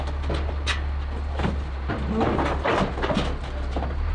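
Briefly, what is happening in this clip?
Construction work noises.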